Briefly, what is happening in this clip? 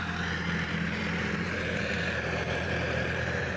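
Sonalika DI-50 RX tractor's diesel engine running steadily under load while tilling soil with a rear-mounted rotary tiller.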